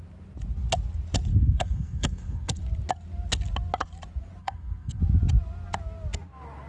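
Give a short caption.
Wooden pestle pounding onion pieces in a wooden mortar.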